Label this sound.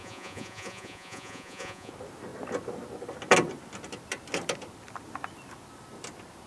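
ratchet wrench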